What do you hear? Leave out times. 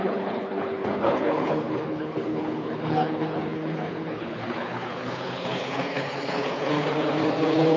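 Track-day cars driving past at speed, engines revving hard.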